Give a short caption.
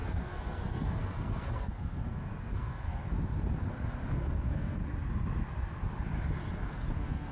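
Steady wind buffeting the microphone of a camera worn by a cyclist riding at speed, heard mostly as a low rumble.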